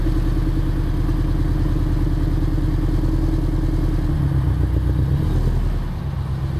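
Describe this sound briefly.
Subaru BRZ's flat-four boxer engine, breathing through a Borla unequal-length header, HKS dual resonated front pipe and Perrin 2.5-inch cat-back exhaust.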